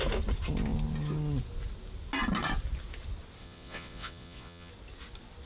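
Lumps of charcoal clinking and knocking against a zinc sheet as they are settled on top of a pudding pan, the coal heat that bakes sweet potato pudding from above. There is a clatter at the start and a sharper pair of knocks about two and a half seconds in, then only a few faint ticks.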